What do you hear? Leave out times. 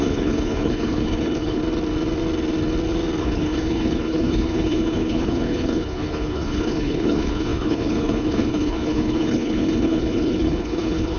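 1987 Yamaha YZ125's two-stroke single-cylinder engine running under way on a dirt trail, its pitch rising and falling as the throttle is opened and rolled off, with several brief dips where the revs drop.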